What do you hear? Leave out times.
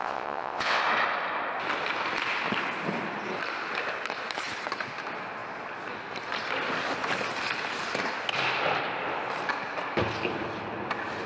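Ice hockey skate blades scraping and carving across the ice, with sharp clacks of stick and puck against pads, ice and boards.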